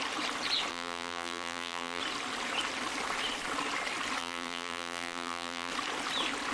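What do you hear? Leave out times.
Steady flowing stream water.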